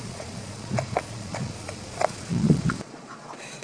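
Scattered light clicks and taps of a metal nail tip on a plastic lid as loose seeds are pushed around, over a steady low hum that cuts off about three seconds in.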